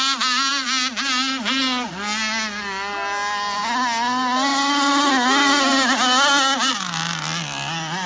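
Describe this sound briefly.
Two-stroke chainsaw engine fitted in an RC powerboat, running at high revs with its pitch wavering as the throttle is worked.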